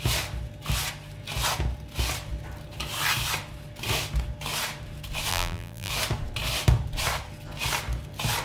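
Hands rubbing moistened coarse semolina, sugar and butter between the palms in a wooden bowl, a grainy rustling swish about twice a second. Each grain is being worked until it is moistened with the water.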